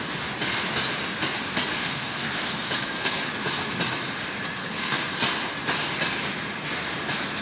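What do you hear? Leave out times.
Heavy tank-car freight train rolling past, its wheels rumbling and clattering over the rail joints.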